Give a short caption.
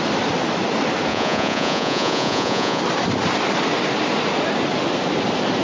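Ocean surf washing onto a sandy beach, heard as a steady wash of noise. Wind buffets the microphone in a few short gusts.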